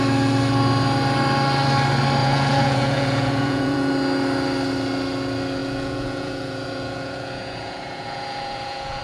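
Scale RC helicopter lifting off and flying away: a steady rotor drone with a high whine, fading gradually as it moves off.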